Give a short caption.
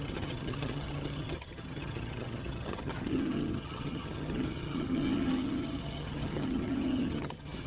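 Dirt bike engine revving up and down again and again with constant throttle changes.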